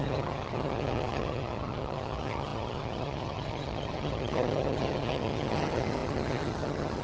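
Steady rush of sea waves surging and washing against the shore below, with wind rumbling on the microphone.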